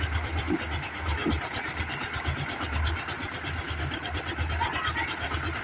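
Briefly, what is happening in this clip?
Concrete mixer's engine running steadily with a fast, even beat and a low rumble.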